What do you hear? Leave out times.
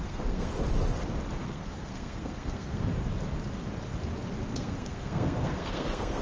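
Steady rain with thunder rumbling.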